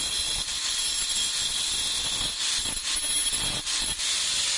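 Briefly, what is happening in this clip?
Angle grinder with a sanding disc running against the cut edge of a black tile, grinding the edge smooth.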